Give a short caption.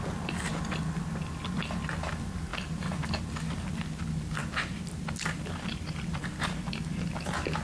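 Close-miked chewing of a mouthful of chicken salad, with scattered small crisp crunches and wet clicks of the mouth. A steady low hum lies underneath.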